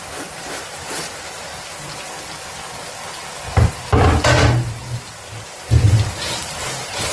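Kitchen handling sounds: light taps as chopped parsley is scraped off a cutting board into a pot of spaghetti with a wooden spoon, then a few loud knocks and a clatter about halfway through and another thud a little later. Quieter stirring of spaghetti with the wooden spoon in a stainless steel pot follows.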